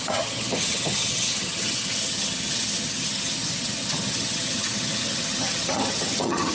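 Chopped onion frying in vegetable oil in a non-stick pan: a steady sizzle, with a wooden spoon scraping and knocking as it stirs. A few clicks near the start as the onion goes into the pan, and a couple of knocks near the end.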